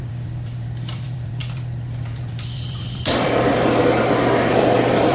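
Handheld kitchen blowtorch clicking alight about two and a half seconds in, then its flame hissing steadily as it browns the cheese topping on corn cheese.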